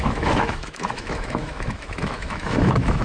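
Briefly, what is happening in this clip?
Electric mountain bike rolling down a rocky trail: tyres crunching over loose stones.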